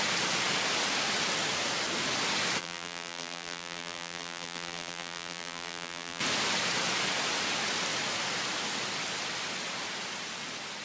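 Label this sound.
water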